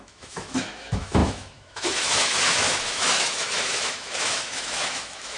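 A few knocks, then from about two seconds in, a thin plastic bag crinkling and rustling continuously as it is pulled and worked off a boxed portable power station.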